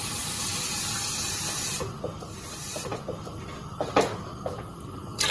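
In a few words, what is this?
pouring water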